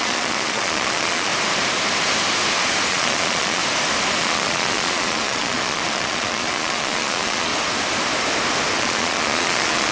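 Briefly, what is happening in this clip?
Pacific surf breaking and washing around rocks in a cove: a steady rushing that swells louder.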